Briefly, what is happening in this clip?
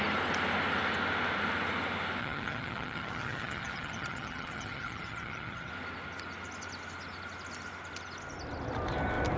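A diesel locomotive's engine running steadily with a thin whine above it, slowly fading.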